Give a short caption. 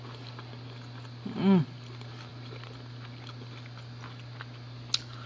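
Close-miked eating: small mouth clicks and chewing.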